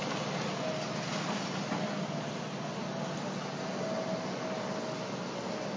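Tracked excavators' diesel engines running steadily while they work a rubble pile, a low hum with a faint wavering whine above it.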